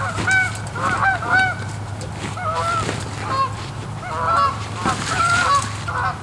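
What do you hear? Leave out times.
A flock of geese honking, many short calls overlapping in clusters.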